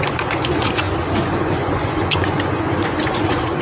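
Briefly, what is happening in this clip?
Irregular light clicks and taps of fingers and rings on a stainless steel plate while rice is mixed and eaten by hand.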